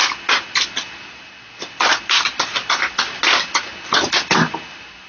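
A tarot deck being shuffled by hand: a run of quick, irregular snaps and slides of the cards, with a short pause about a second in.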